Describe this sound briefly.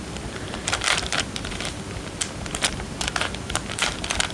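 Plastic clicks and clacks of a 4x4x4 Rubik's Revenge cube's layers being turned by hand.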